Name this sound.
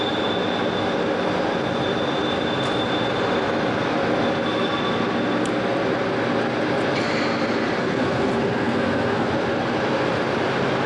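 press brake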